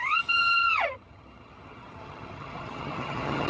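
A high-pitched voice squeals and falls away about half a second in. A hiss from a fog machine jetting smoke then grows steadily louder, with a click and a word just before the end.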